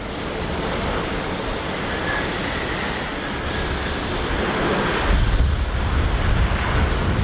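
Boeing 787 Dreamliner's jet engines running at high power as the airliner rolls down the runway. The noise gets louder, with a deeper rumble from about five seconds in.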